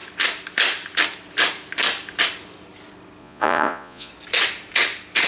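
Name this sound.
pepper grinder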